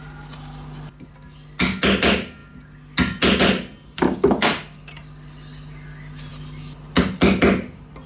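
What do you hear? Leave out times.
Aluminium foil being crinkled and pressed into the bore of a cast aluminium wheel guard, with clinks of the metal casting on the bench.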